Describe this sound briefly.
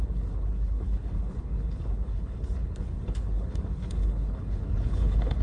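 Inside the cabin of a 2018 Toyota 4Runner driven fast on a dirt road: a steady low rumble of tyres and driveline on the dirt.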